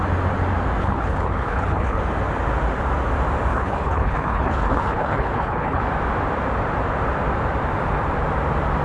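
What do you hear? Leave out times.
Busy street traffic: a steady wash of passing cars and engine noise.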